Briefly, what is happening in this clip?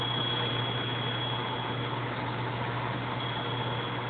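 A steady low hum under an even hiss.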